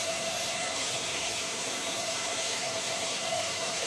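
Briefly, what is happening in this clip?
Steady whir of cooling fans in a telecom equipment rack.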